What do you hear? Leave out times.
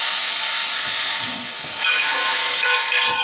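A 4-4-0 steam locomotive hissing steadily as steam blows from its cylinder cocks.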